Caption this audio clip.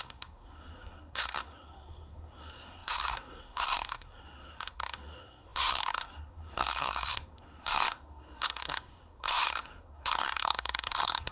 Sound effects > Objects / House appliances
MECHRtch-Blue Snowball Microphone, CU Wrench Nicholas Judy TDC
Blue-brand, Blue-Snowball, foley, ratchet, wrench